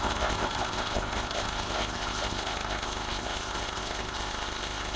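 Farm tractor's diesel engine running steadily at idle while it drives a chaff cutter through a shaft, with a regular ticking about five times a second.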